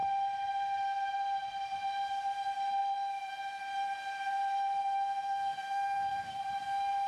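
Steam whistle of the Ty42-107 steam locomotive blown in one long steady blast of about seven and a half seconds, then briefly cut and sounded again in a short second blast near the end.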